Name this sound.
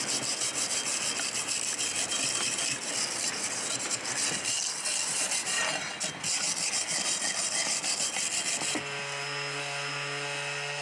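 angle grinder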